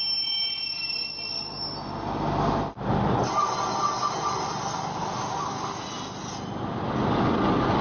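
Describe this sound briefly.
Northern Pacer diesel railbus moving through the station.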